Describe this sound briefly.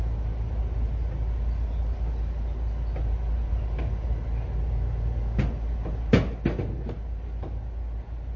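Steady low rumble of harbour background.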